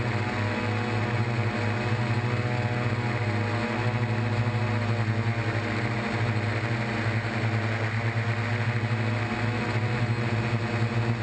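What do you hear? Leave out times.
Six electric motors and propellers of a Y6 coaxial multirotor droning steadily, heard close from right on the frame. The pitch wavers slightly as the throttle changes.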